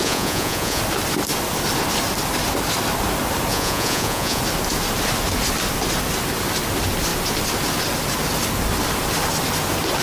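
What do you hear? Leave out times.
Cotton wax-print fabric rustling and scrunching in repeated short bursts as elastic is pushed through the skirt's waistband channel, gathering the fabric.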